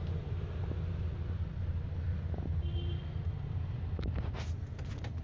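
Diesel truck engine idling with a steady low rumble. A few sharp clicks and knocks come about three and a half to four and a half seconds in.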